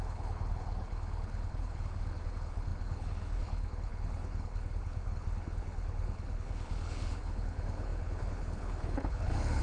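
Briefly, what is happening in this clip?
2007 BMW R1200GS boxer-twin engine idling at a stop.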